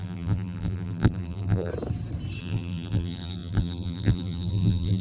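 Footballs being kicked in a passing drill: sharp thuds at irregular intervals, several balls struck in quick succession.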